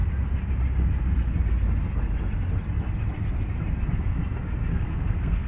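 Distant Bulleid West Country class steam locomotive working a passenger train, heard as a steady low rumble with a hiss above it.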